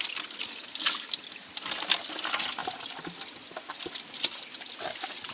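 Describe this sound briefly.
Water splashing and trickling in irregular bursts as hands scoop fish out of a shallow muddy pool and drop them, with dripping water, into a bucket and a bamboo basket.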